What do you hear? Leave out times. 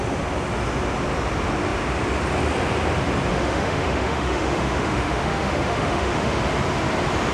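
Steady roar of city traffic.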